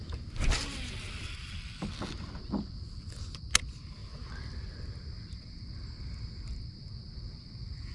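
Clicks and knocks of a baitcasting rod and reel being handled in a plastic fishing kayak, over a low steady rumble. A louder knock comes about half a second in and a sharp click about three and a half seconds in, with a faint steady high hiss throughout.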